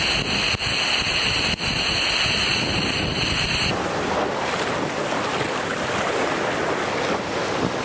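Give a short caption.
Steady rush of water with wind noise on the microphone, as on a water coaster slide.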